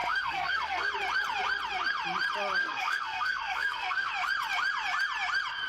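Police car siren on a fast yelp, about three rising-and-falling sweeps a second. Near the end it stops cycling and winds down in one long falling tone.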